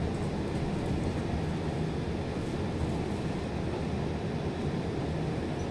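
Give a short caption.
Steady rumble of a moving bus heard from inside the cabin: engine and road noise.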